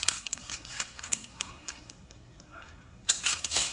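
Topps Chrome trading-card pack's foil wrapper crinkling in the hands as the cards are slid out, faint, with a flurry of small crackles in the first second and a few more a little after three seconds.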